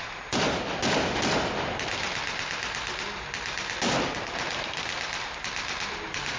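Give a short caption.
Battle-reenactment gunfire with blank rounds: single rifle shots and rapid bursts of machine-gun fire.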